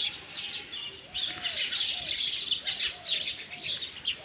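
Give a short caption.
Many small birds chirping in a dense, continuous chorus, with a lower call repeating underneath.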